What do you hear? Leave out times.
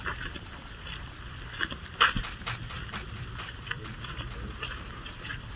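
Wind buffeting the microphone of a handheld camera.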